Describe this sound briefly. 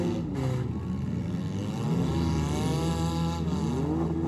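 Several compact cars' engines revving up and down at once, overlapping, with scattered knocks of car bodies hitting each other.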